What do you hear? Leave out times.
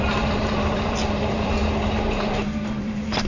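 Field audio from a camera during an airsoft game: a steady rushing noise with a few faint clicks.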